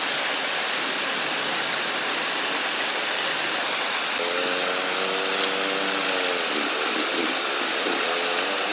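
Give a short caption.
Shallow stream running over rocks, a steady rush of water.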